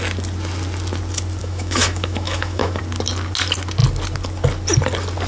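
Close-miked chewing and wet mouth sounds: irregular smacks and clicks of someone eating a sprat sandwich on soggy bread, over a steady low electrical hum.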